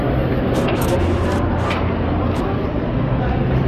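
Steady low hum of a busy supermarket with indistinct voices and faint plastic-bag rustles. Just before the end comes one short beep from the self-checkout's barcode scanner as an item is scanned.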